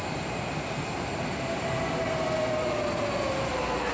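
Seibu 6000 series electric train running into a station, a steady rumble with a whine that starts about one and a half seconds in and falls smoothly in pitch as the train brakes: the traction motors winding down.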